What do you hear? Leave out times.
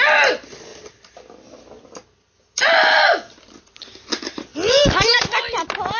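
Children's voices shouting in short bursts.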